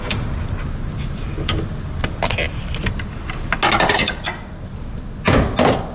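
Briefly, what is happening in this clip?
Light metallic clicks and clinks of parts and tools being handled in a car's engine bay.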